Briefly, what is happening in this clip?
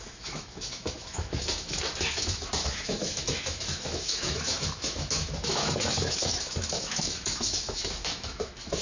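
Dogs play-fighting.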